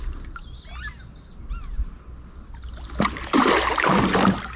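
Water splashing loudly for about a second, beginning about three and a half seconds in, as a hooked smallmouth bass thrashes at the surface beside the boat during the fight.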